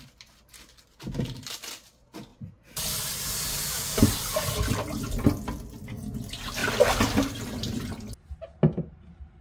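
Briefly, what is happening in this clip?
Lettuce leaves rustle as they are torn.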